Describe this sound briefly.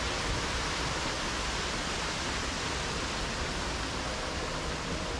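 Artificial waterfall: water spilling over concrete rock ledges into a shallow pool, a steady rushing splash.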